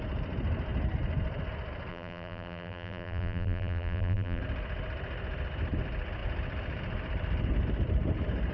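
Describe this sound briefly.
Motorbike engine running steadily under way, mixed with rushing road and wind noise on a wet road.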